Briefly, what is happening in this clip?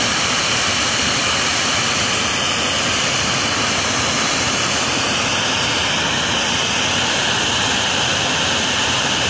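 Compressed air rushing steadily out of the open end of a fiber-optic duct during fiber blowing, a loud, even hiss. It is the airflow that carries the cable through the duct toward the handhole.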